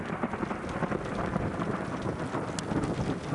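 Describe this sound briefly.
Rain falling steadily, with drops ticking on the microphone.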